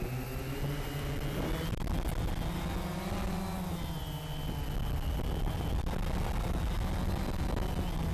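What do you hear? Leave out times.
Cheerson CX-20 quadcopter's four brushless motors and propellers spinning up for takeoff, heard from a camera mounted on the drone itself.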